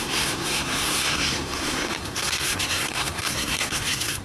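Paper coffee filter, dampened with isopropyl alcohol, rubbing and scratching over a small chip heatsink and a graphics card's circuit board in short, irregular wiping strokes. The sound is faint.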